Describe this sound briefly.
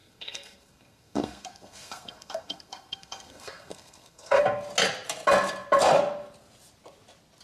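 Stock stainless-steel exhaust pipes of a BMW E46 330ci clanking and scraping against each other and the jack cradle as they are pushed into place, in uneven bouts of metal clatter that ring briefly.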